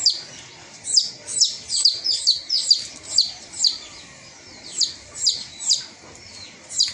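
A bird chirping repeatedly: short, sharp notes that each slide downward, about two a second, keeping up the whole time.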